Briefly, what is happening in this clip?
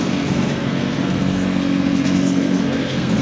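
Steady outdoor motor-traffic hum.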